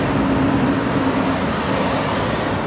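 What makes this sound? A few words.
traffic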